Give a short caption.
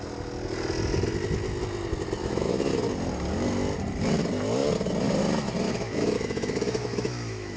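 Off-road motorcycle engine revved up and down over and over as the bike climbs a loose rocky gully, with a few brief drops where the throttle is shut.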